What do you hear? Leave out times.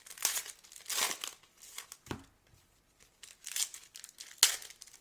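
Foil wrappers of Panini Contenders football card packs crinkling and tearing as gloved hands rip them open, in irregular bursts, with a few soft knocks as packs and cards are handled.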